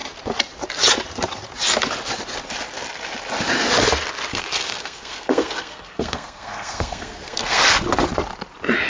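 A cardboard guitar shipping box and its packing being handled: a string of knocks and taps with scraping and rustling of cardboard and a plastic bag, swelling twice, as a hard guitar case is pulled out.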